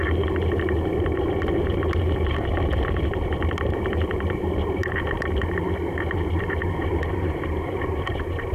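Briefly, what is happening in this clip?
Steady low rumble of a bicycle rolling along a rough tarmac lane, carried through a camera mounted on the bike, with scattered sharp rattles and clicks from the bike and mount over the bumps.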